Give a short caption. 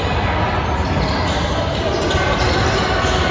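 Basketball bouncing a few times on a hardwood gym court at a free throw, over indistinct chatter of voices in a large gym.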